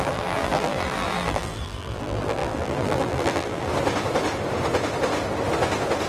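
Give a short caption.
JR Hokkaido KiHa 283 series diesel express train running past over a steel girder bridge.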